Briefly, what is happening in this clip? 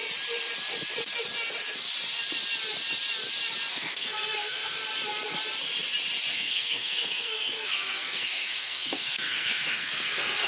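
Handheld angle grinder with a sanding disc sanding a curved wooden chair part, its pitch wavering as it is worked along the edge.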